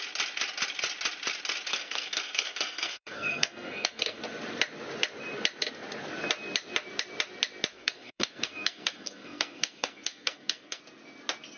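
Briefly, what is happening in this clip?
Hand hammers striking red-hot steel on an anvil as axe heads are forged.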